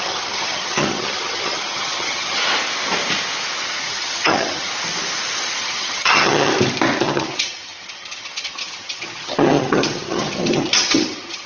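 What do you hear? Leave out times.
Propane hand torch hissing steadily with a thin whistle as it heats a leaf-spring eye, burning out the old rubber bushing, which sizzles and crackles as it is ready to come out.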